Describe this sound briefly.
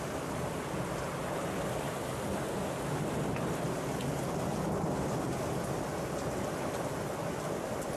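Heavy rain and wind of a severe thunderstorm.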